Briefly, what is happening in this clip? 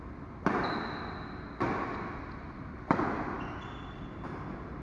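Badminton rackets striking a shuttlecock in a doubles rally.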